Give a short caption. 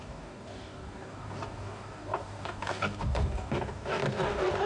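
Light clicks and knocks of plastic table-mounting brackets and a camper table top being handled against a van's carpeted rear door.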